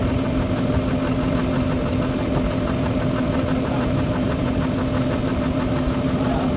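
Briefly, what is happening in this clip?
Milling machine spindle turning a boring bar that cuts out the bore of a forklift steering axle housing, peeling off a steel chip.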